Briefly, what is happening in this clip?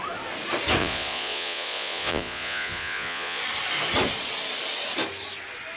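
Steady hiss of steam from a steam yacht swinging-boat ride.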